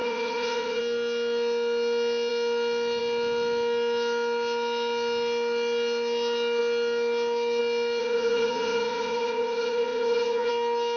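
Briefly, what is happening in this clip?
Sentry 10V outdoor warning siren sounding the steady Alert signal for a test.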